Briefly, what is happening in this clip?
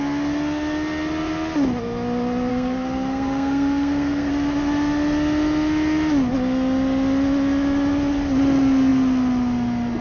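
Suzuki GSR 750's inline-four engine heard through a Yoshimura R11 aftermarket exhaust while riding.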